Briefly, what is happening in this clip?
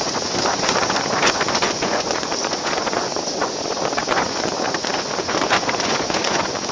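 Wind rushing over the microphone at an open window of a moving passenger carriage, with the train's running noise: a steady roar, many quick irregular clicks and knocks from the wheels and carriage, and a steady high whine.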